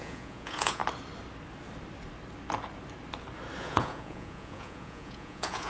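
Plastic Lego bricks clicking and snapping together as they are pressed onto a small build, a handful of separate sharp clicks with the loudest snap about four seconds in, then a short rattle of loose pieces near the end.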